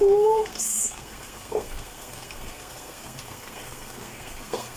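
Seafood sauce simmering in a frying pan, a steady low bubbling and sizzling, with a brief high hiss about a second in and a few light knocks as tomato puree is added and the pan worked by hand.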